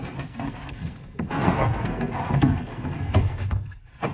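Canoe hull scraping and knocking over rocks as it is dragged up a rocky shore, a rough grinding with many small knocks and a short lull about three and a half seconds in.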